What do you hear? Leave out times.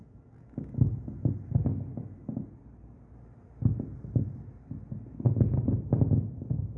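Fireworks display.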